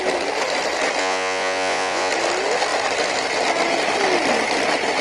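A small electric motor whirring steadily, such as a motorized Hot Wheels track booster running.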